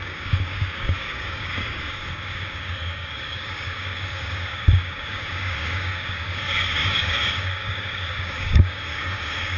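Wind rushing over a GoPro action camera at skiing speed, mixed with the hiss of skis running on packed snow. Several low thumps break through, the two strongest about four and a half seconds in and near the end.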